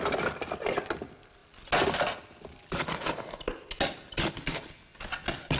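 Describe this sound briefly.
Close-up kitchen sounds of coal being mixed in a bowl: crunching and scraping of crushed coal lumps, an egg broken into it, and repeated clinks and knocks of the dish and utensils.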